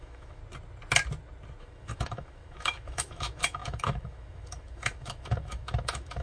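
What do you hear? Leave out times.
Small metal cutting nippers clicking and snipping at plastic and a power cable's insulation, in an irregular run of sharp clicks.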